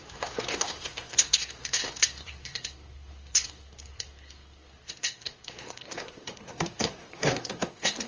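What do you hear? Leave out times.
Utility knife cutting the packing tape along the seam of a large cardboard box: a scatter of clicks and taps from the blade and hands on the cardboard.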